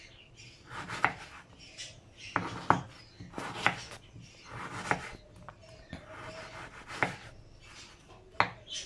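Kitchen knife dicing tomatoes on a wooden cutting board: irregular knocks of the blade against the board, roughly one a second, with softer slicing sounds between.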